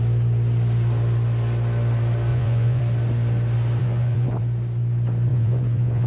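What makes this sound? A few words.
boat engine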